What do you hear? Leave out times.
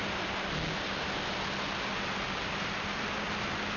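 DJI Phantom quadcopter's brushless motors and propellers buzzing steadily, the pitch wavering slightly as the motor speed changes.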